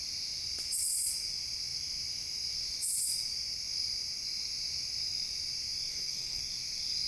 Forest Evening #3
Stereo field recording taken at 7PM EST deep in the woods of rural North Carolina on the eastern seaboard of the United States. Largely free of human sounds.
birds, nature, field-recording, insects, ambiance, breeze